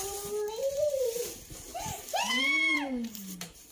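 Wordless voice sounds: a young child's drawn-out, high-pitched vocalising, then, about two and a half seconds in, a louder long exclamation that rises and then falls away in pitch.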